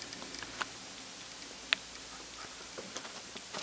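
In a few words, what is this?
clicks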